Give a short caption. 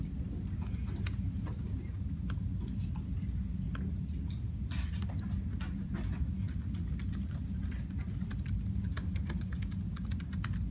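Laptop keyboard typing.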